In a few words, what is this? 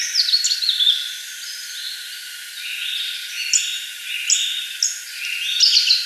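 songbird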